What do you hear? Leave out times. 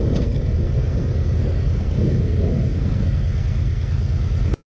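Harley-Davidson Street Glide's V-twin engine running under way, heard close to the engine.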